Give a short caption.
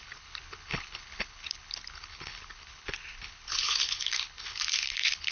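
Close-up chewing and crunching of milk chocolate.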